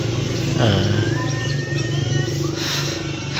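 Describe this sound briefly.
A motor vehicle engine idling with a steady low hum, under men talking.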